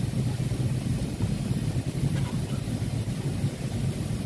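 Steady low cabin noise of a Boeing 767-432(ER) in flight, the engines and airflow heard from a window seat.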